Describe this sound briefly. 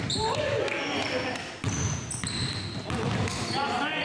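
Basketball game on a hardwood gym floor: the ball dribbled and bouncing, with players' voices calling out on court.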